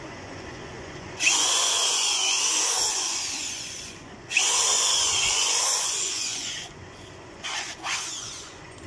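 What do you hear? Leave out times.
Corded electric drill boring holes in MDF board.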